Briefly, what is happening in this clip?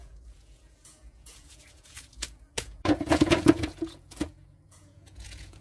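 A last cleaver chop through lemongrass on a wooden cutting board.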